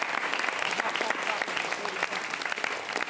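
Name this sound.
audience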